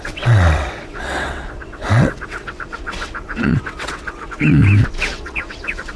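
A man groaning in pain and breathing hard, four short low groans that fall in pitch.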